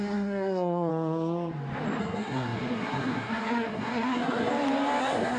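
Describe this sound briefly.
Rally car engines pulling hard through the gears.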